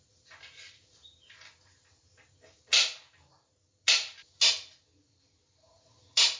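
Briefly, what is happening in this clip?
Kitchen knife chopping almonds, cashews and pistachios on a stainless steel plate: sharp, irregular clicks of the blade striking the metal.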